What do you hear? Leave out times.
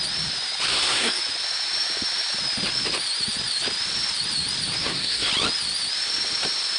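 Corded electric drill running with a steady high whine that wavers slightly in pitch.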